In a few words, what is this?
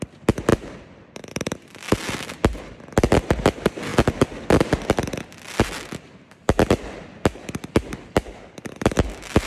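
fireworks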